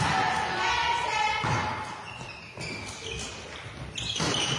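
Volleyball struck by hand during a rally in a sports hall: a serve near the start, then a few more sharp hits a second or two apart, with players' voices calling.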